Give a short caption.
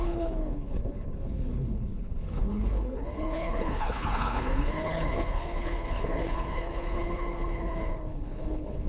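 BMW M135i's turbocharged straight-six heard from inside the cabin, its revs swelling up and falling back several times as the car drifts, with the Michelin Pilot Sport Cup 2 tyres squealing and skidding.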